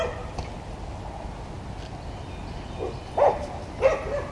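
A dog barking: one short bark just after the start, then a run of about four barks in the last two seconds.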